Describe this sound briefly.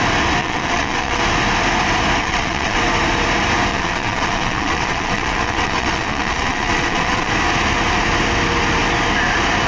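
A steady engine noise, like a motor idling, runs without a break, with faint steady tones in it.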